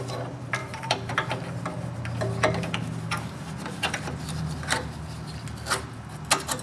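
Irregular light clicks, knocks and rubbing as a hand and sleeve work a new fuel filter into its clamp bracket, over a low steady hum.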